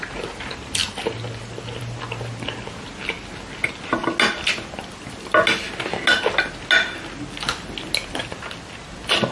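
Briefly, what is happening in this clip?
Metal spoons and forks clinking and scraping against plates and a glass serving bowl at irregular moments.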